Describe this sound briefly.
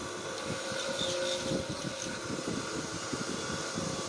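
Bench polishing motor running steadily, spinning a small grinding bit in its spindle as a fossil giant-clam shell donut pendant is ground at its inner rim.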